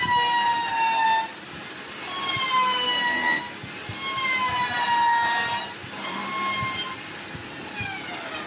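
Woodworking power tool cutting into a workpiece: a high whine that sags slightly in pitch during each of several passes, each about a second or so long.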